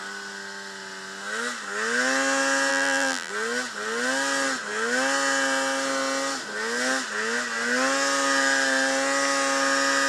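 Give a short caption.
Two-stroke mountain snowmobile engine revving through deep powder, its pitch climbing, holding and dropping again and again as the throttle is worked.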